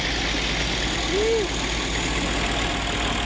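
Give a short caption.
Steady idling-engine noise under an even hiss, unchanged throughout.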